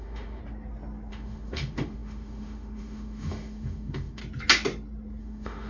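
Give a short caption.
An interior door is opened by its knob, with small latch and handling clicks.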